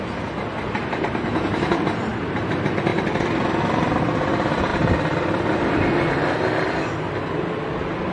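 Cessna 172P Skyhawk's four-cylinder Lycoming piston engine and propeller droning as the plane flies overhead. It grows louder toward the middle and eases off slightly near the end. There is a brief low thump about halfway through.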